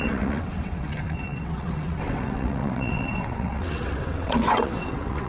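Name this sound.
fuel pump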